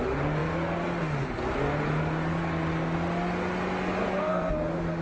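Lada Niva's engine held at high revs under load as the car climbs out of a deep muddy rut, the pitch dipping briefly about one and a half seconds in and then holding steady.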